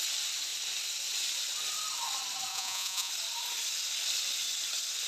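Boiled jackfruit pieces frying in hot mustard oil in a kadhai: a steady sizzle.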